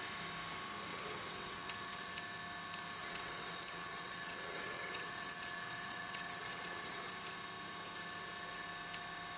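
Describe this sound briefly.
Franklin bells: small suspended metal clappers, driven back and forth by static charge from a Van de Graaff generator, strike three small metal bells.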